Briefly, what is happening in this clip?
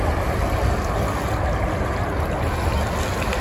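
Wind buffeting a phone microphone outdoors: a steady low rumble over a faint hiss.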